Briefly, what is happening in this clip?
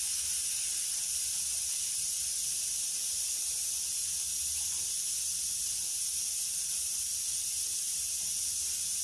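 Aluminium stovetop pressure cooker hissing steadily as steam escapes at its valve while it cooks under pressure.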